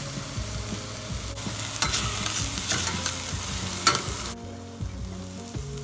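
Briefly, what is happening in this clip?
Diced onion and garlic sizzling in a stainless steel saucepan while a spatula stirs and scrapes the pan.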